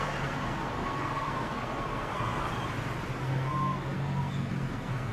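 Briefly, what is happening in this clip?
City street ambience: a steady rumble of traffic with distant sirens wailing up and down, at times two crossing each other.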